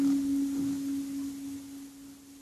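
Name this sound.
electric guitar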